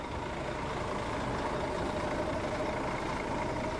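Parked bus idling close by: a steady running noise with a held whine through it.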